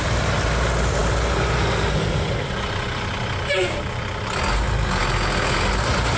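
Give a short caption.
1998 tandem-axle dump truck's diesel engine running as the truck drives around.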